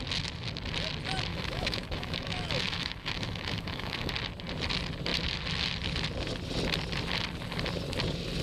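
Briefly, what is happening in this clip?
Wind buffeting the microphone: a steady rushing rumble with many sharp crackles and pops.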